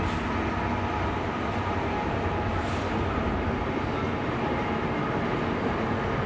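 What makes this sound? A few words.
freight train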